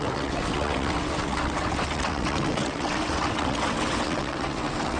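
Sweep-oar rowing shell under way: a steady rush of water and wind, with frequent short clicks and knocks from the oars and rigging, over a low steady hum.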